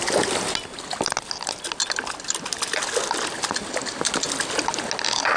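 Water splashing and sloshing with a run of sharp clicks and knocks, the loudest a little under half a second in and again about half a second later, and a short splash near the end.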